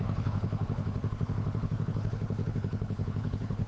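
Motorcycle engine idling at low revs with a steady, even pulse.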